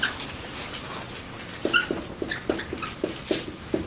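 Dry-erase marker squeaking and tapping on a whiteboard as words are written, a run of short strokes about four a second starting about two seconds in.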